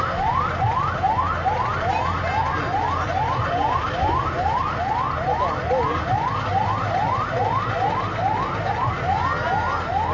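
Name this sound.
ambulance siren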